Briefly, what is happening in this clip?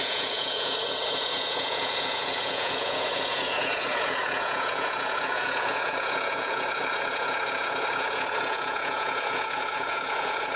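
RC scale CAT 963D track loader driving and working its bucket. Its electric drive and gears whine, rising and falling in pitch as it speeds up and slows, over a steady rattling diesel engine sound from a model sound module.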